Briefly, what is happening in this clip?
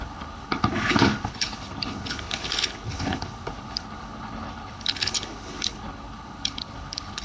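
Scattered small metallic clicks and clinks as a tin toy car's sheet-metal chassis, wheels and axles are handled and worked apart with pliers.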